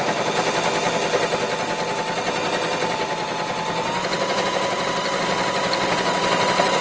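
Janome HD5000 heavy-duty sewing machine stitching steadily through a single layer of cotton, with a rapid, even run of needle strokes.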